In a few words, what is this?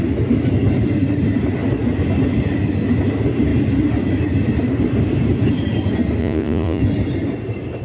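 passenger train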